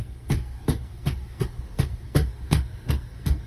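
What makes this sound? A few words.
dog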